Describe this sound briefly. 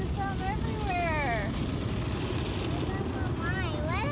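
Automatic car wash heard from inside the car: a steady low rumble of the spinning cloth brushes and machinery against the body.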